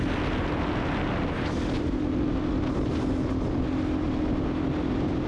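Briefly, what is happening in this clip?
Dirt bike engine droning steadily at highway cruising speed, with wind rushing over the microphone.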